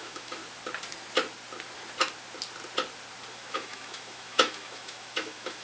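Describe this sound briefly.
Screwdriver driving a mounting screw through a computer case's sheet-metal drive bay into a DVD drive: an uneven string of light metallic clicks and ticks, with a few sharper clicks among them.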